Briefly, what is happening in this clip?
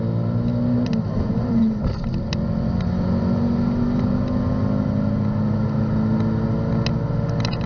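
Turbocharged 4G63 2.0-litre four-cylinder of a drag car heard from inside the cabin: idling at the line.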